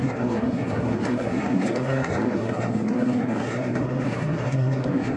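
Miniature tourist train running along its track, heard on board, with its engine giving a steady low drone.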